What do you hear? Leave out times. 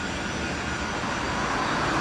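Steady background noise of traffic and machinery with a faint steady whine.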